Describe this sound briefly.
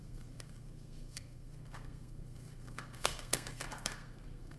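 A deck of tarot cards shuffled by hand.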